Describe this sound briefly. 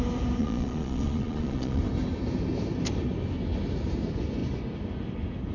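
Freight train rolling past at a grade crossing.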